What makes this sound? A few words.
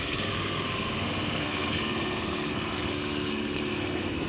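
engine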